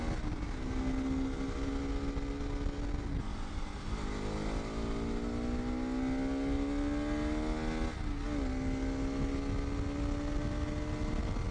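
Motorcycle engine pulling under way, its pitch climbing steadily and dropping twice at gear changes, about three and seven and a half seconds in.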